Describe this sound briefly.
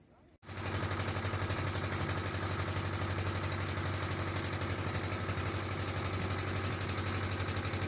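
A river boat's engine running steadily at close range, a loud even drone with a rapid beat.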